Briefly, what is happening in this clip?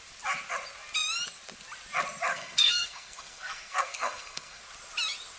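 Birds calling at the waterside.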